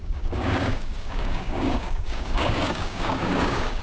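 Loud rushing and splashing of water with a steady low rumble underneath, swelling and easing several times.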